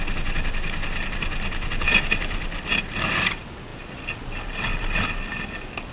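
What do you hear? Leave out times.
Guinea pigs moving about in wood-shaving bedding close to the camera, with small scratchy rustles.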